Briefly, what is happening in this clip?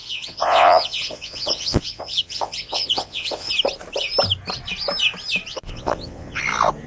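Broody hen clucking in a quick, steady series.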